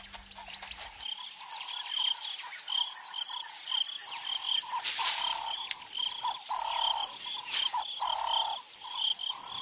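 Wild natural ambience: many small animals calling, with short high chirps repeating a few times a second, some sliding down in pitch, each paired with a lower call. Over it runs a steady high hiss, with three brief rushes of noise.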